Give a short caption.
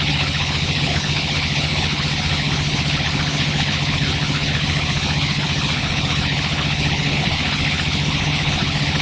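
Band sawmill running with a steady low hum while its blade saws lengthwise through a dry, long-weathered log, a hiss of cutting over the machine.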